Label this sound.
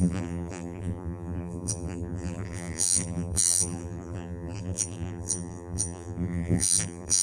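fishing reel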